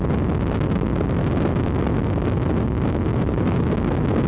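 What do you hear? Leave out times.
Strong wind buffeting the microphone: a loud, steady, low rush with no breaks.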